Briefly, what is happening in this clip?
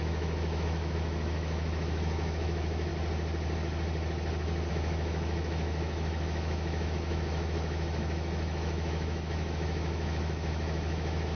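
Sawmill band saw cutting a large trembesi log, its motor and blade making a loud, steady low hum over a continuous rushing noise.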